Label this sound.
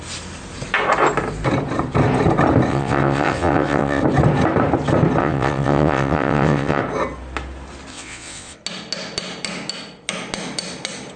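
machine parts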